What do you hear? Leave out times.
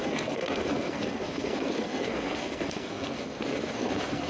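Mountain bike being pedalled along a dirt singletrack.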